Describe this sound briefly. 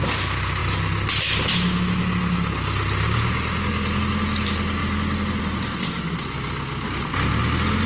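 Backhoe loader's diesel engine running.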